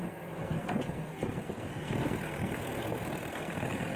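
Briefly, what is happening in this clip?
Car engine running steadily while driving, with rushing wind noise over it.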